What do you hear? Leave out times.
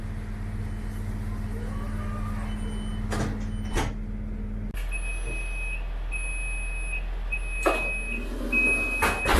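Train passenger doors in operation.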